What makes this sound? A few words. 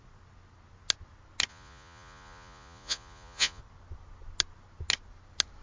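computer mouse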